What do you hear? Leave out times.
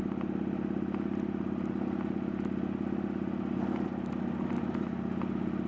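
Harley-Davidson motorcycle's V-twin engine running steadily at low speed, heard from the handlebars while riding over a gravel track, with scattered clicks and rattles.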